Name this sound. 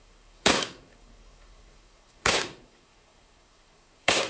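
airsoft pistol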